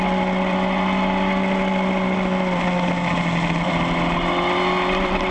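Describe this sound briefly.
2007 Suzuki GSX-R1000 K7's inline-four engine at racing speed.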